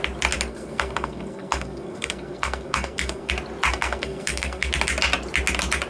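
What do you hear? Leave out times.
Fast touch-typing on a DrunkDeer A75 keyboard with magnetic switches: a rapid, irregular stream of key clacks with a few brief pauses.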